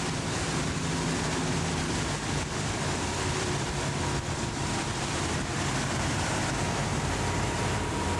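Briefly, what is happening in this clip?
A motorboat's engine drones steadily under way beneath heavy wind noise buffeting the microphone and rushing water.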